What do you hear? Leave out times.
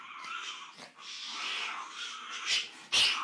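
Jaguarundi calling: a string of rough, noisy cries of varying length with short pauses between them.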